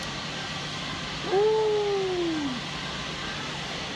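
A man's voice making one long, falling hum, like a thoughtful "hmmm", about one and a half seconds in, over a steady background hiss.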